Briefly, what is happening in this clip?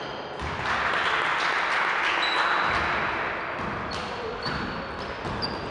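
Indoor basketball game: sneakers squeaking in short, high chirps on the hardwood gym floor and the ball bouncing in scattered thuds.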